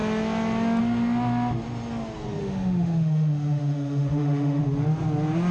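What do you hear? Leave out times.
Race car's engine heard from inside the cockpit at high revs.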